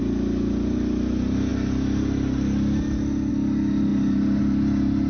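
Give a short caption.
ATV engine running under way, its pitch rising and falling as the throttle is opened and eased off.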